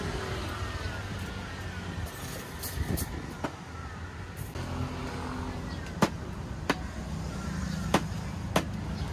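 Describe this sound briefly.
Steady street traffic rumble with faint voices.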